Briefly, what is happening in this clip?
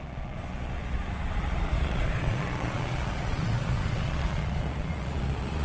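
Outdoor background noise.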